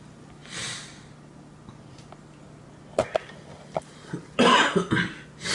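A toddler coughs once, a short loud burst about two-thirds of the way through, with a couple of breathy sounds before and after. Just before the cough come a few sharp clicks of the spoon and fingers knocking the glass food container.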